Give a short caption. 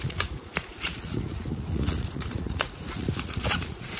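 Plastic bubble wrap crinkling and crackling irregularly as it is peeled off a lighter by hand.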